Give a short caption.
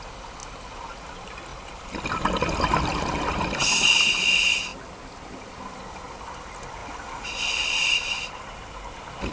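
Scuba regulator breathing underwater.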